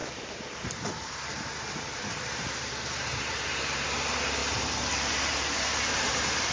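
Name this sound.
tractor engine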